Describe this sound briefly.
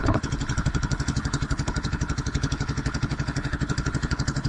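Outrigger fishing boat's engine running steadily under way.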